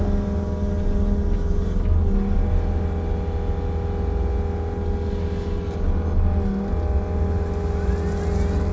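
Compact excavator's diesel engine and hydraulics running steadily under load, heard from inside the cab, with a slight change in pitch as the boom and bucket move and a faint rising whine near the end.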